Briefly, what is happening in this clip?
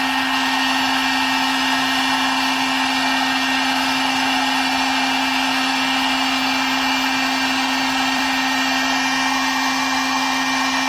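Heat gun left running, a steady electric blower whir with a constant hum.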